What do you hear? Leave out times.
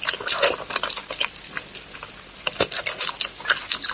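Close-miked eating of braised carp: wet chewing, lip smacking and sucking meat off small fish bones, with many irregular clicks throughout.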